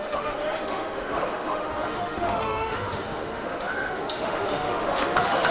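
Basketball dribbled on a hardwood court, with the chatter of many voices echoing in an arena. A run of sharp knocks near the end.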